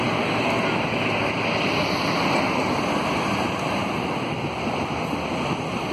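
Steady hiss of tyres and traffic on a rain-wet road as a Volvo B5RH hybrid city bus drives past, with no distinct engine note.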